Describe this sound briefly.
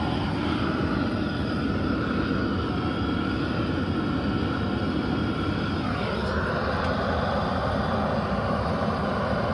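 Belt grinder running with a saw-blade-steel knife blade held against the abrasive belt.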